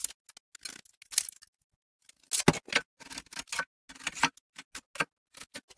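Scattered light clicks, taps and short scrapes of hand work on a steel channel: a square set against the metal and a pencil line drawn across it.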